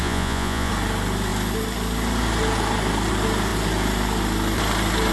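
Truck-mounted wood chipper running steadily under load as its crane feeds in branches: a constant engine drone with chipping noise over it, dipping briefly about one and a half seconds in.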